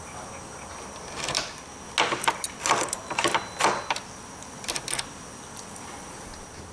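Key going into and turning in the cylinder of a restored Union nightlatch: a quick run of sharp metal clicks and rattles, with the other keys on the ring jingling.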